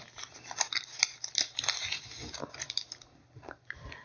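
Irregular rustling and light clicks of hands handling cake-decorating supplies.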